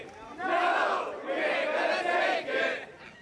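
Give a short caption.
A crowd of voices shouting and yelling together in several loud bursts, with brief lulls between them.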